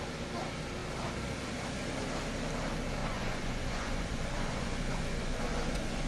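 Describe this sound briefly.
Suzuki SX4 sedan's engine idling steadily.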